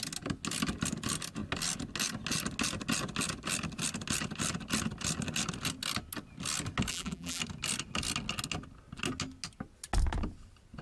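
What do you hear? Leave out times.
Hand ratchet clicking as bolts on the rear seat mounting are turned.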